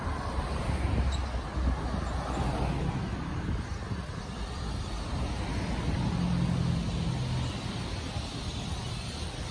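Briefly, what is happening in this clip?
City street traffic: cars driving past with a steady rumble of engines and tyres on the road.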